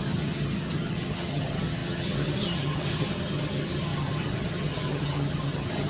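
Steady low mechanical rumble, like an engine running in the background.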